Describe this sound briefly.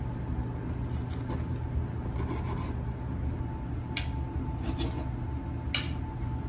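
Chef's knife chopping cooked chicken on a wooden cutting board.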